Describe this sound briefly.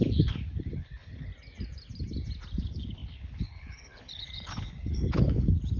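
A horse trotting on a sand arena surface, its hooves giving dull, irregular thuds over a low rumbling noise.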